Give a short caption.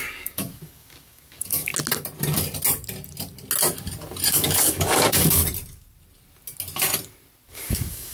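Wire clothes hanger scraping and clicking against the inside of a bathtub drain opening as it is worked about to fish out a drain plug, irregular with short pauses.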